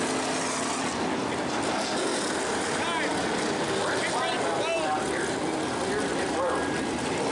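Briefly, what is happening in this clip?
Tour-Type modified race car engines running at low speed, their pitch rising and falling slowly, with indistinct voices in the background.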